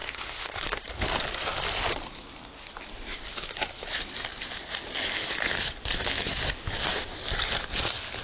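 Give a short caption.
Aluminium foil and paper wrapping crinkling and tearing in irregular handfuls as a foil-wrapped item is unwrapped by hand, over a faint steady high-pitched tone.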